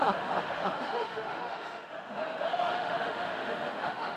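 Studio audience laughing at a punchline, a crowd of many voices that is strongest at first and gradually dies down.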